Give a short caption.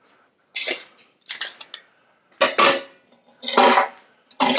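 Metal objects clanking as they are handled.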